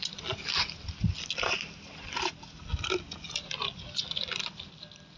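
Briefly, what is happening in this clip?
Dromedary camel browsing a tree, with faint, irregular crunching and snapping of leaves and twigs as it tears and chews them.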